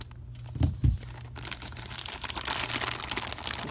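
Plastic poly mailer being crinkled and torn open by hand: a crackling rustle throughout, with two low thumps of the package being handled about a second in, then denser crinkling and tearing in the second half.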